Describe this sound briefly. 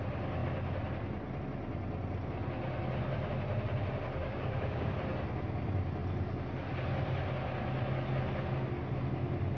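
Tractor-trailer's diesel engine running, heard from inside the cab while the truck moves at low speed.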